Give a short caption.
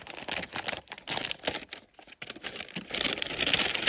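Plastic MRE flameless-ration-heater bag crinkling and rustling as it is handled and squeezed.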